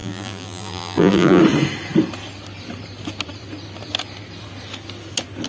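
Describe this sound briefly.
Fingertips tapping and brushing on a paper sheet as picked lice and nits are pushed into place: faint scattered ticks.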